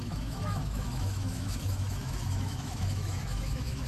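Busy outdoor ambience: a steady low rumble with faint voices of people in the background.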